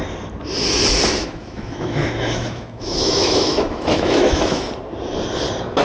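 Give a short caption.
A person breathing close to the microphone, in slow noisy swells, with a few faint clicks and rustles of movement.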